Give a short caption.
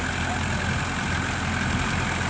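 Kubota compact tractor's diesel engine running steadily as it drives a rear rotary tiller through a flooded, muddy paddy, with a high whine above the low engine note.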